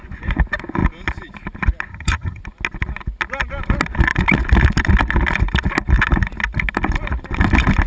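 Wind buffeting a camera microphone held close to a paragliding passenger, mixed with rustling and knocking of clothing and harness during a running takeoff on snow. The gusty rumble is loudest about halfway through, as the glider lifts off.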